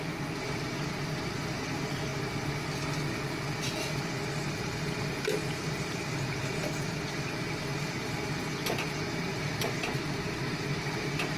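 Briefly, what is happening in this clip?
Marinated chicken pieces frying in hot oil in a kadhai, sizzling steadily over a low hum.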